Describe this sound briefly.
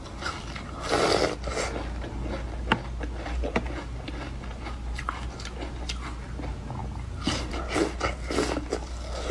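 Biting and chewing a block of frozen milk ice: crisp crunches and cracks that come in several short bursts.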